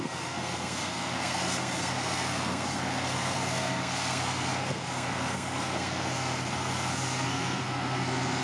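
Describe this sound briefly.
Heavy diesel engines of a Hitachi Zaxis 520 hydraulic excavator at work and a Komatsu HM400 articulated dump truck standing by for loading, running steadily.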